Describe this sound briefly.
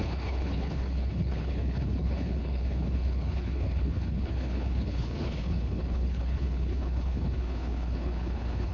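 Mobile crane's diesel engine running steadily, a continuous low drone, as the crane works to lower a wooden catboat on slings.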